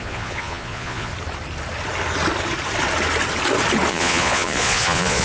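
A horse wading through a shallow river, its legs splashing through the water. The splashing grows louder and choppier from about halfway through as the horse comes closer.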